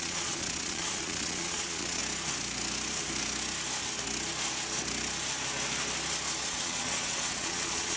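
Forrest King walk-behind gas stump grinder running under load, its engine humming steadily while the cutter wheel grinds into a black walnut stump with a steady hiss of flying chips. The sound cuts off suddenly near the end.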